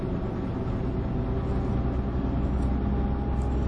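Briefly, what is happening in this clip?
Volvo B11RT coach's 10.8-litre six-cylinder diesel running at cruising speed, heard from inside the cabin as a steady low drone mixed with tyre and road noise.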